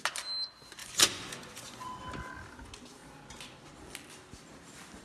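A glass entrance door being opened and shut: a couple of small clicks, a brief high tone, then a sharp clack about half a second in, the loudest sound here.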